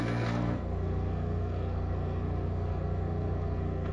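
Power sander running steadily while walnut roost bars are sanded smooth. Its motor drops to a lower pitch about half a second in and holds there.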